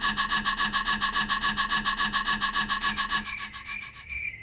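Small hand file scraping back and forth in a slot in a stainless steel plate, in quick even strokes, several a second, with a faint ringing tone pulsing along with each stroke. The strokes fade out about three and a half seconds in.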